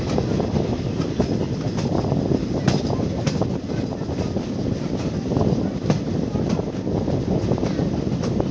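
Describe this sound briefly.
Heritage passenger train running along the track, heard from an open carriage window: a continuous loud rumble of wheels and coaches, with irregular clicks of the wheels over rail joints.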